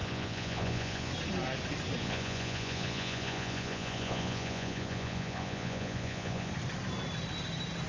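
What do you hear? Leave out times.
SUV engine idling steadily under the chatter of a small crowd, with a few sharp thumps.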